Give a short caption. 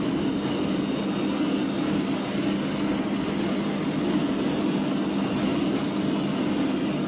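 Boeing 737 airliner's twin turbofan engines at taxi power: a steady jet whine and rush over a low hum.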